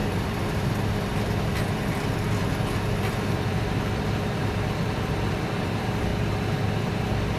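John Deere 9770 STS combine harvester running steadily at high idle, a constant low hum heard from inside the cab, with the engine held at high idle for a header float-sensor calibration.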